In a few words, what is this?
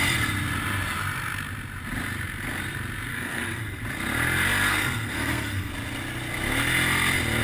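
ATV engine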